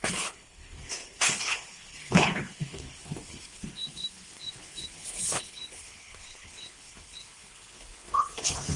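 Sliced mushrooms tipped from a foam tray into a frying pan, with a few knocks and clatters of the tray against the pan. About three and a half seconds in, the induction hob's touch controls beep about a dozen times in quick succession as the heat is turned up. More clatter comes near the end.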